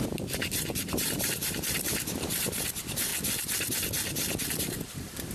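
Knife spine scraped hard and fast down a ferrocerium rod, a quick run of rasping strikes throwing sparks onto tinder to light a fire. The strikes come thick at first and thin out in the last couple of seconds.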